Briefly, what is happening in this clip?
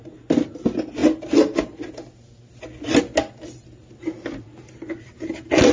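Irregular knocks, taps and scrapes of a mixing console being pushed and settled into a wooden case, coming in clusters.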